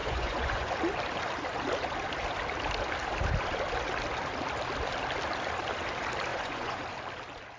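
A shallow rocky creek rushing and splashing over stones in a steady wash of water noise, with a couple of brief low bumps; it fades out near the end.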